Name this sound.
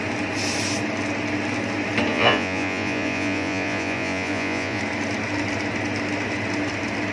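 machine hum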